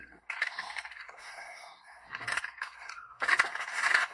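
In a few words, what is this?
metal utensils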